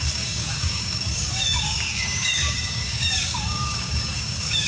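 Outdoor forest ambience: birds giving short chirps that sweep downward in pitch, four or five of them about a second apart, over a steady high-pitched insect drone and a constant low rumble.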